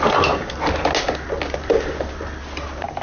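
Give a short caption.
Hands working at a car's plastic fuse box and wiring harness.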